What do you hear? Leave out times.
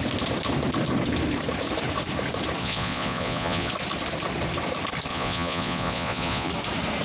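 Steady rain falling, with many close drops ticking.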